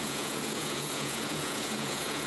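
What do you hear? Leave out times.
C-130J Super Hercules's Rolls-Royce AE 2100 turboprops running on the ground with propellers turning, a steady propeller drone with a thin high turbine whine above it.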